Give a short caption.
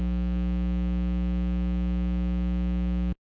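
Loud electrical mains hum, a steady buzz made of many evenly spaced tones.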